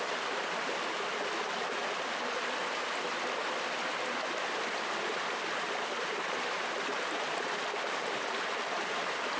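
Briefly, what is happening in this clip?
Shallow forest creek running over rocks.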